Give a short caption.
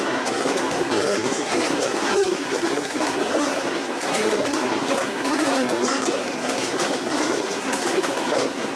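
A grain train hauled by three Clyde-EMD diesel-electric locomotives.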